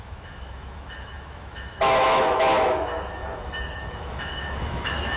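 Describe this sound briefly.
Passenger train hauled by Amtrak Genesis diesel locomotives passing close by.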